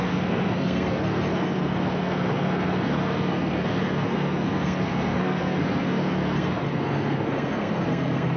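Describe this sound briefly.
Motorcycle engine running at a steady cruising speed over a loud, steady rushing noise.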